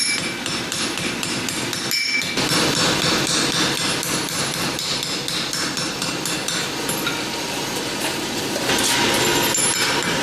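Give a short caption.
Blacksmith's hammer striking hot steel on an anvil in a steady run of rapid blows.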